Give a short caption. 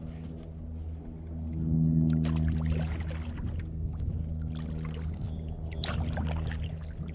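Water splashing and lapping around a kayak.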